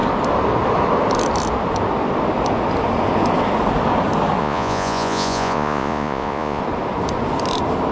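Steady rushing of the creek flowing under the bridge. A few brief rustles come from handling the spinning rod and reel while playing a hooked fish, one about a second in and a longer one around the middle.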